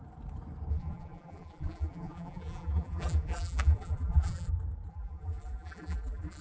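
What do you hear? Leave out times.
Car on the move: a steady low engine and road rumble.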